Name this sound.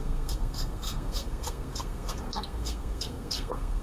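razor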